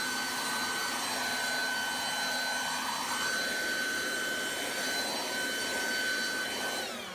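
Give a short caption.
Ryobi RBV3000CESV electric leaf blower-vac running at full speed, a steady high motor and fan whine over rushing air as it blows leaves across grass.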